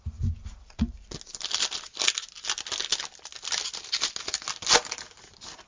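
A foil trading-card pack being torn open and crinkled by gloved hands, after a few low thumps of handling at the start. One sharp crack stands out about four and a half seconds in.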